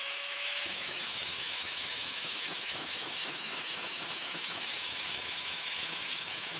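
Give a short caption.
Electric angle grinder with an abrasive disc grinding a steel knife blade: a steady, loud grinding hiss, part of grinding down an old blade for restoration.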